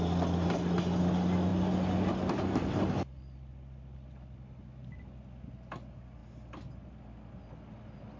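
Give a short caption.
Narrow-gauge train passing close.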